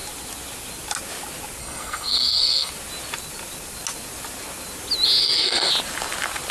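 Sharp clicks from handling the spinning reel of a feeder rod, the loudest a little over three and a half seconds in, with two short high calls about three seconds apart, plausibly from a bird.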